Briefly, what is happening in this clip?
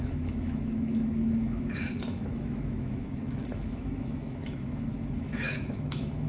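Close-miked eating sounds: wet chewing and a few short, sharp mouth smacks and clicks, over a steady low hum.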